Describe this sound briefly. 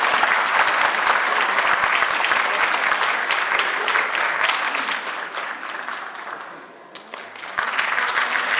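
Audience applauding, a dense mass of clapping.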